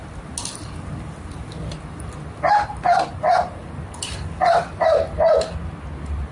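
A dog barking six times in two quick runs of three, over a steady low hum.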